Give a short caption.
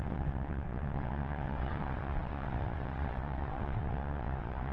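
Wind buffeting the microphone of a chest-mounted action camera on a moving road bicycle, mixed with tyre and street traffic noise.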